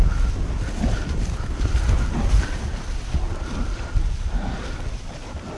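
Wind buffeting the microphone of a horse-mounted camera as the horse moves through pasture: a heavy, uneven low rumble that eases slightly near the end.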